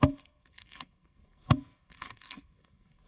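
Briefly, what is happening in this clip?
An axe striking into a log again and again to split it along an existing crack, making boards. Handling rustle first.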